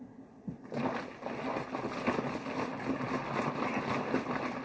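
Honey and water sloshing inside a plastic jug shaken hard, starting about a second in: the honey being mixed into the water to make mead must.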